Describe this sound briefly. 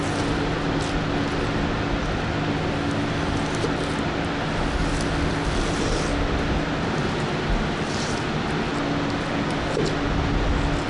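Steady background noise with a low machine hum, over which a long knife slices through a raw salmon fillet on a plastic cutting board.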